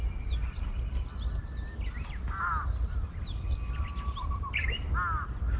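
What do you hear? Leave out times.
Crows cawing in short runs of two or three calls, again and again.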